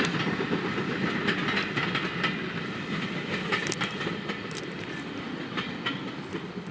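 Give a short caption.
Steam tank locomotive running past under steam with a train of passenger coaches: rapid chuffing and hiss.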